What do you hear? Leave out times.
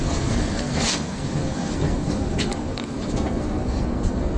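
Tokyo Monorail 10000-series train running on its rubber tyres along the guideway, heard inside the car as a steady low rumble. Scattered short clicks and taps sound over it.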